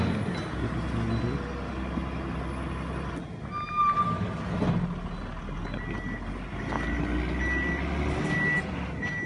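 Wheel loader's diesel engine running as it works loose rock off the road. From about five and a half seconds in, its reversing alarm sounds a steady series of short beeps on one pitch.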